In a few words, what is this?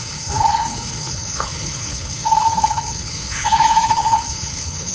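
bird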